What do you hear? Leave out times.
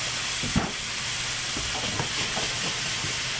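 Udon noodles sizzling in a frying pan as they are stir-fried, with frequent light clicks and scrapes of cooking utensils against the pans. A steady low hum runs underneath.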